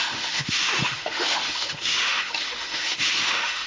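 Shallow muddy water sloshing and splashing as people wade through it, in a few separate splashes roughly a second apart.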